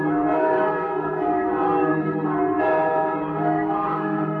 Burgstraße, Lingen (Ems), Deutschland - Sunday Morning Bells, St. Bonifatius Church
8 am, Sunday morning, recorded from across the church
Sound Devices Recorder and beyerdynamics MCE82 mic
First aporee recording from this rural region called "Emsland" :-)